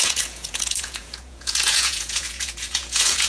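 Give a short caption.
Foil wrapper of a 2016 Donruss football card pack crinkling and tearing as it is opened, in several crackly bursts.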